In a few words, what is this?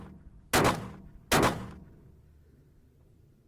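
pistol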